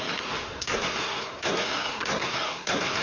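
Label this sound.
pistol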